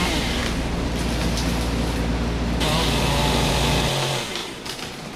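Chainsaw engine running at a low idle, with a short rev near the start, that cuts off about three and a half seconds in, leaving a steady hiss.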